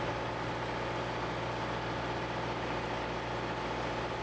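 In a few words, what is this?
tractor engine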